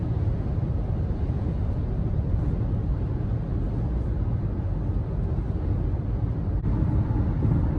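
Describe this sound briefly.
Road noise inside a moving car's cabin on a freeway: a steady low rumble of the car's running gear and the surrounding traffic.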